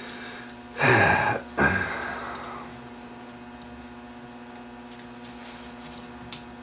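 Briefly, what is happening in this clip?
Small plastic clicks and scraping as a screwdriver pries a failed door interlock switch out of a microwave's plastic latch bracket, over a steady electrical hum.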